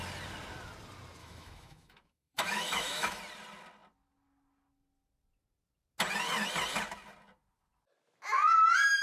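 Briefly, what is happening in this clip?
A Honda scooter's electric starter cranking in three separate bursts, each dying away without the engine catching: the scooter won't start.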